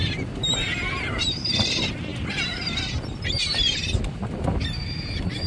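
Gulls calling, a string of about six high calls, each under a second, over a steady low rumble.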